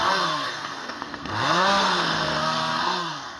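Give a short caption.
Husqvarna two-stroke chainsaw trimming branches off white cedar trunks: it starts at idle, is revved up several times, its engine pitch climbing under throttle and dropping back between cuts.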